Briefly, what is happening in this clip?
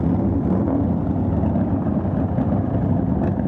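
Cruiser motorcycles riding past one after another at low speed, their engines running and revving as each goes by.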